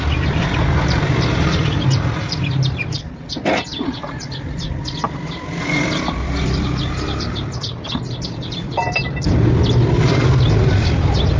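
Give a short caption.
Hammer striking the steel rear wheel hub of a Massey Ferguson 375 tractor.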